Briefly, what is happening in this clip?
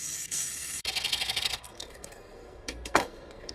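Jeweller's saw (piercing saw) cutting a thin metal strip on a wooden bench pin: a continuous, loud, high-pitched rasping of the fine blade.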